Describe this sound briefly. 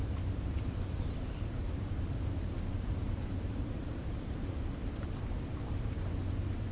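Steady low rumble of water rushing through a dam spillway, with no distinct events.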